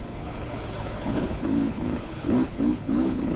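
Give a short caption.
Off-road dirt bike engine revving up and down again and again as the throttle is worked through a hare scramble course.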